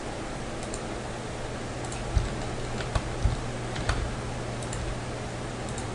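Scattered clicks of a computer mouse and keyboard, about ten in six seconds at an irregular pace, over a faint steady low hum.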